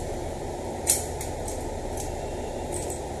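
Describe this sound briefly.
Steady low rumble, with a few faint sharp clicks of small shower gate valve parts being handled and taken apart.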